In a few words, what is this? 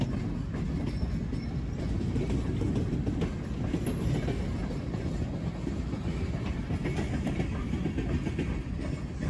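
freight train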